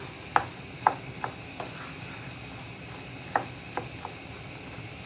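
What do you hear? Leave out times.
Wooden spatula stirring rice in a non-stick frying pan, knocking lightly against the pan in short clicks.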